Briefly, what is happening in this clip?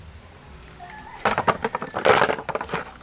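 Hands digging through wet mud for clams.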